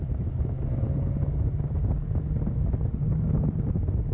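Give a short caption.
Wind rushing over the microphone with the BMW S1000XR's inline-four engine running underneath as the motorcycle cruises. The engine note holds steady.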